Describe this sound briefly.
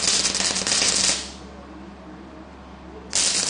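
MIG welder arc-welding a heavy steel tube.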